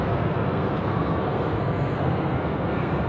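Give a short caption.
Steady, unchanging rushing noise with a low hum, the ambient sound of a large carpeted mosque prayer hall.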